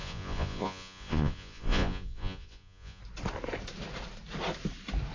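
Knocks and thuds of someone climbing into a Citroen Ami's small plastic cabin and shutting its door, the loudest thump a little after one and a half seconds in.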